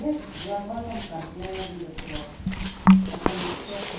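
Low, quiet voices, then two sharp clicks about a third of a second apart, three seconds in, as the hand is handled during fingerprinting.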